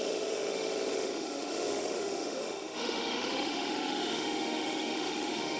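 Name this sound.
RC truck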